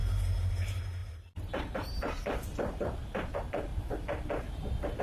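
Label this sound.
freight train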